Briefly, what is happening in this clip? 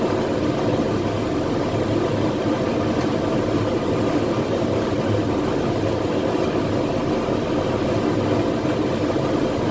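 Steady machine hum with an even hiss, unchanging throughout, with several steady droning tones in it.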